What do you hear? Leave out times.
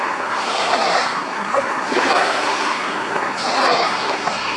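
Small waves lapping.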